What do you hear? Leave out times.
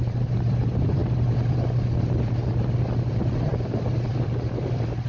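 A 2017 Speed Queen top-load washer in its spin cycle, its basket and agitator whirling round, with a steady motor hum and the rush of the turning drum.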